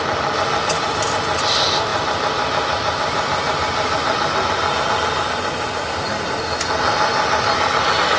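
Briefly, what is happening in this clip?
Radio-controlled model trucks running, with a mechanical whine from their motors and gearing that slowly rises and falls in pitch.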